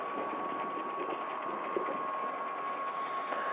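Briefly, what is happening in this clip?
Toyota Starlet KP62's four-cylinder 4A-GE engine idling, heard from inside the cabin: a steady, rattly running sound with scattered small clicks and a constant high-pitched whine.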